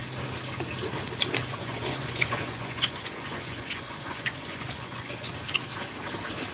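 A yellow utility knife cuts the packing tape along the edge of a shipping box, giving faint scratching and scattered small clicks over a low hum.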